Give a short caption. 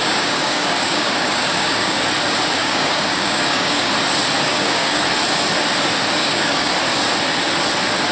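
Compressed-air paint spray gun hissing steadily as it sprays.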